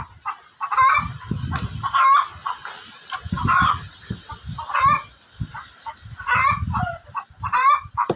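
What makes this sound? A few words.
chicken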